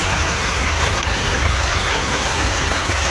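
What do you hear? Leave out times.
Steady rain falling on stone and vegetation: an even hiss with scattered drop ticks over a constant low rumble.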